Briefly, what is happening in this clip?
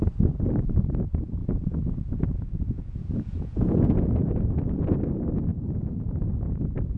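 Ocean surf washing onto a flat beach.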